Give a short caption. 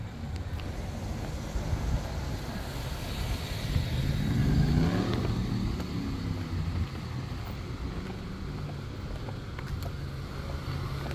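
Motor vehicles on a street: a steady engine hum.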